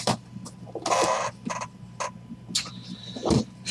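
Handling noises from an aluminium card case and a plastic card holder: two sharp clicks at the start, a short rustle about a second in, small scattered clicks and one louder click near the end.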